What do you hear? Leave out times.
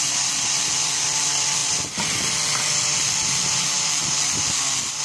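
A handheld electric tool runs steadily with a loud, high rushing noise.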